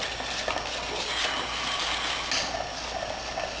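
A wire whisk stirs a dry flour mixture in a stainless steel bowl: a steady, light scraping and ticking of the wires against the metal, with one sharper click a little past halfway.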